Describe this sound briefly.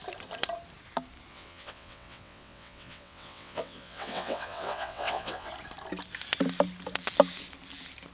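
Water being poured, in a few spells, amid scattered sharp clicks and knocks of camp gear being handled.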